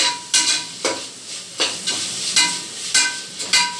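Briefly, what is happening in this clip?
A metal ladle stirring and scraping around an aluminium pot, with many irregular clinks and scrapes against the metal. Under it, the sizzle of an onion, ginger-garlic and tomato masala frying in oil.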